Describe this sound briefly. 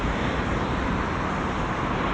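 Urban road traffic: a steady hum of vehicles that swells several times as cars pass.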